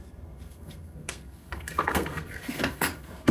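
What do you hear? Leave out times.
Soft rustling and light taps as washed greens are handled and spread on a towel.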